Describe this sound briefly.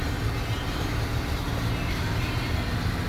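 Mercedes-Benz Actros truck engine running steadily, a low even drone heard from inside the cab, with road noise under it as the truck descends a steep mountain road.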